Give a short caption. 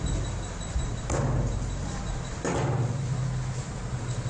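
A cleaver chopping through chicken onto a chopping block: about six sharp, irregularly spaced chops, four of them heavy.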